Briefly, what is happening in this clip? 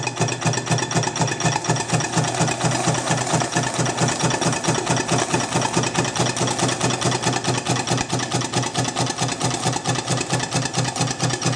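Markie live-steam model plough engine running slowly with a steady, even ticking from its cylinder and valve gear, on low steam pressure of about 20 PSI with the throttle hardly open.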